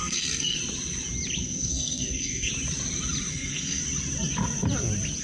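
Insects droning on one steady high note, with scattered short bird chirps over it. Two brief louder low sounds come near the end.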